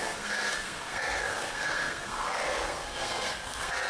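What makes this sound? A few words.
breathing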